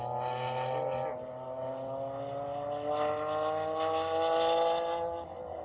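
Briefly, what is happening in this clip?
Race car engine heard from trackside, revving up through the gears with a sudden drop in pitch at each upshift, backing off and falling in pitch.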